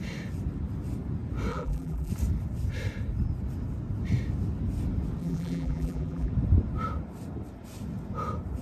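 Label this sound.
breathing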